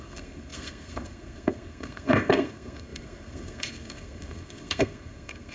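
Handling noise on a wooden desk: a few light clicks and ticks as test leads and the relay are moved about, with one loud sharp knock a little over two seconds in.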